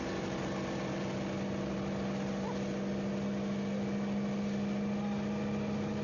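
Motorboat engine running at a steady speed, a constant even drone with no change in pitch.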